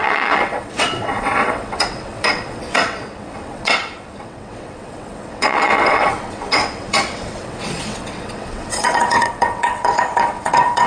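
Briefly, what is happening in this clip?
Nonstick frying pan knocking and scraping against a gas range's metal burner grate while cold butter melts in it: scattered single knocks.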